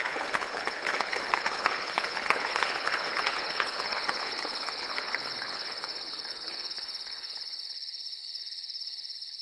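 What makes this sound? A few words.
audience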